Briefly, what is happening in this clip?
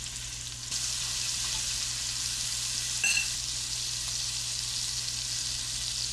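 A beef roast laid into a hot skillet of oil and melted butter, searing.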